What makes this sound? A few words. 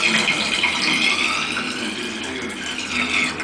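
water tap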